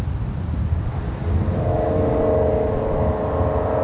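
Engine of an Avid light kit airplane running as the plane flies low toward the microphone: a steady drone over a low rumble, its engine note coming up about one and a half seconds in.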